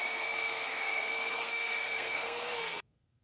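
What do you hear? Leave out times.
Electric mitre saw starting up and cutting through a log, its motor whine falling away as the blade spins down. Further runs of a power tool motor follow, with steady whines, two of them winding down in falling pitch and the last cutting off abruptly.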